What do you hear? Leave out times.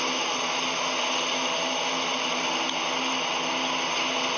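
Loud, steady mechanical drone with a held whining hum, like a motor running without a break.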